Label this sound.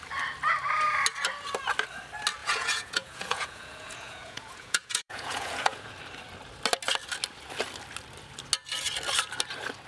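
rooster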